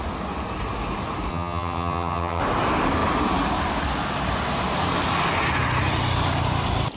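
Street traffic noise of cars driving past, growing louder toward the end with a low engine hum, then cutting off suddenly near the end.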